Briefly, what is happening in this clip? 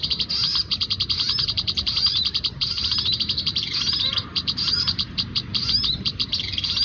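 Bird-lure recording played through a speaker: a dense, unbroken chatter of quick high chirps from many small birds, dominated by olive-backed sunbird calls.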